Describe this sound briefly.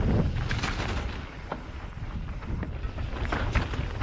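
Canyon Strive CFR enduro mountain bike on a rough descent.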